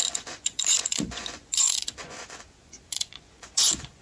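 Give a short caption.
Hand ratchet clicking in short, irregular bursts with brief pauses, as bolts on the engine's cylinder head are turned by hand.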